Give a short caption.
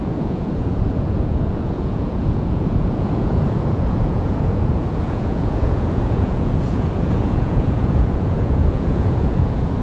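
Sea waves washing on the shore as a steady rush, with wind buffeting the microphone in uneven low rumbles.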